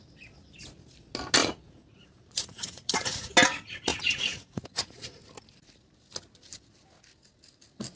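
An axe blade striking and splitting an ash gourd, a sharp blow at the start and another about one and a half seconds in, then a cluster of knocks and scraping as knives cut through the gourd's pieces, with a few faint clicks near the end.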